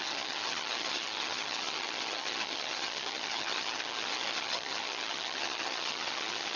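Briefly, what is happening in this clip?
Steady rain shower falling, an even hiss that stays the same throughout.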